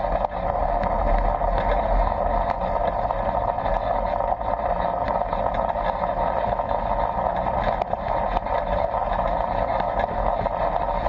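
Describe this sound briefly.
Polaris RZR 1000 side-by-side's engine running steadily as it drives up a shallow creek, with a constant mid-pitched rush over the engine note.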